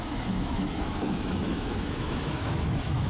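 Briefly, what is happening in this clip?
Pressure washer running and spraying water, a steady loud hiss of spray that swells and fades as the jet moves.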